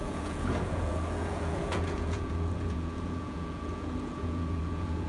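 Gondola lift running at its top station: a steady low mechanical hum with a constant high whine as a cabin travels along the cable, and two sharp clicks about one and a half seconds in.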